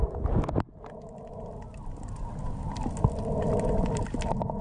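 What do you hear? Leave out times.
Boat engine and propeller heard underwater.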